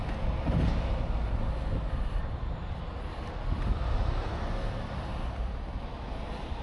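Heavy diesel machinery running nearby: a steady low rumble.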